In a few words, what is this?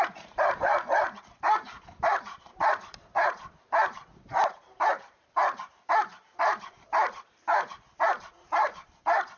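dog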